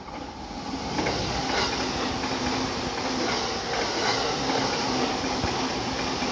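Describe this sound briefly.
JR East Tokaido Line electric commuter train passing through the station without stopping.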